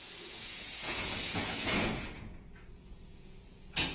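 Pneumatic sliding doors of an ET2M electric train closing: a loud hiss of air for about two seconds, then a single bang about four seconds in as the doors shut.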